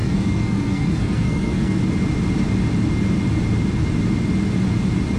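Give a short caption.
Jet engine noise heard inside the cabin of a Boeing 777-300ER with GE90-115B engines: a steady low drone with a thin constant whine above it, holding the same level throughout.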